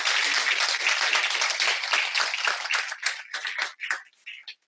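Audience applauding, the clapping thinning out to a few last scattered claps and stopping near the end.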